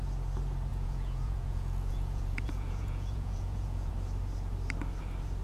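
Steady low mechanical hum like an idling engine, with two short high chirps about two and a half seconds apart.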